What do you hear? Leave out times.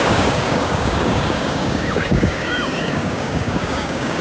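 Rough sea surf breaking and washing up a sandy shore, with wind buffeting the microphone.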